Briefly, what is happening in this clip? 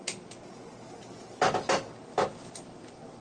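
Light metallic clicks and ticks from a Briggs & Stratton valve spring compressor tool being worked by hand as a valve spring is loaded into it.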